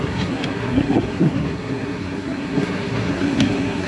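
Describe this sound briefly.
A small boat's motor running while the boat is under way.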